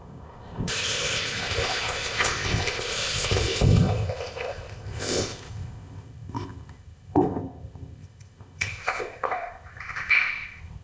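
Bathroom sink tap running in a steady gush for about three seconds, then shut off, followed by several short splashes and rubbing sounds as hands are washed over the basin.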